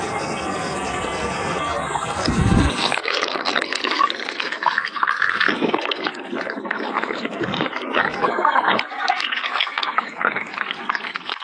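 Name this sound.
stream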